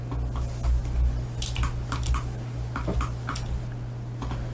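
Scattered, irregular clicks of a computer keyboard and mouse, about a dozen, over a steady low electrical hum.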